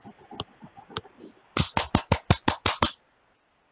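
A few faint ticks, then a quick, even run of about eight sharp clicks or claps, roughly six a second, lasting just over a second.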